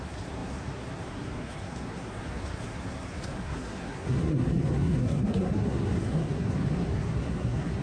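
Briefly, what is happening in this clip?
Heavy rain falling steadily.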